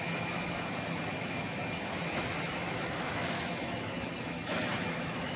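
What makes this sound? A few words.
welding machine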